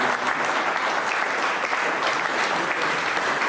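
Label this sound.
applause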